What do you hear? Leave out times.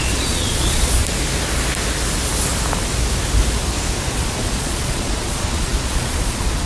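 Outdoor park ambience.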